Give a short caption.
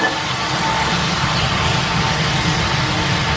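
Cubes of tofu sizzling as they fry in hot oil in a pan, while a spatula stirs and scrapes them.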